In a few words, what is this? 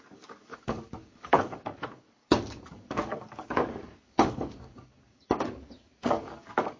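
knocking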